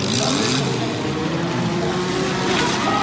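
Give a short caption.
Several demolition-derby cars' engines revving hard, their pitch rising and falling as they accelerate and reverse, with occasional thuds of cars ramming each other.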